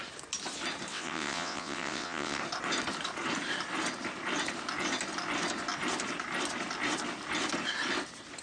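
Geared legs being wound by a crank handle, their gear mechanism running steadily for several seconds; they are being lowered to check that both go down evenly. It starts about half a second in and stops shortly before the end.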